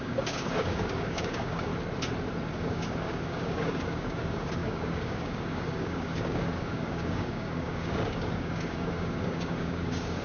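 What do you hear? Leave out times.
Propane bobtail tanker truck's engine pulling in a low gear at walking pace, heard from inside the cab, with the cab rattling and knocking over a bumpy gravel road.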